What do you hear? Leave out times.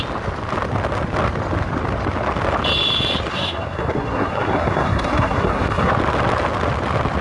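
Wind rushing over the microphone with the road and engine noise of a motorbike riding steadily.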